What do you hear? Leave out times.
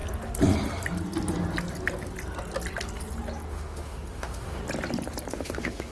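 Water dribbling and dripping from a small plastic bottle onto potting soil in a pot, with small irregular ticks and rustles of hands working the soil.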